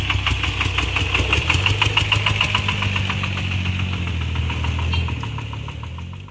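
A sand-loaded three-wheel dump truck's exposed single-cylinder diesel engine running with a rapid, even knock, about eight beats a second. It fades away over the last second or so as the truck pulls off.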